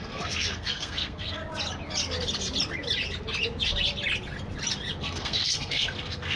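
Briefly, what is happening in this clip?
A flock of budgerigars chattering: many short, high chirps and squawks overlapping without a break.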